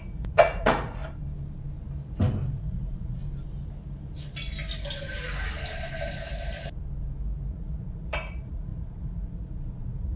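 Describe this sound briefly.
Kitchen handling sounds: a few knocks and clinks at the cupboard.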